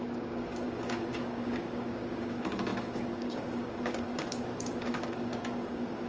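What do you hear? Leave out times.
Plastic clicks and snaps as a laptop's LCD bezel is pried loose from its clips.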